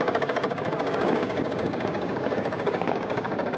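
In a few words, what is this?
fireworks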